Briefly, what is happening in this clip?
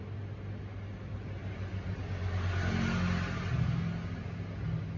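Low steady rumble of background road traffic.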